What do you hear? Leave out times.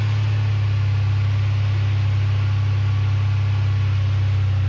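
Irrigation pump engine running steadily at pumping speed.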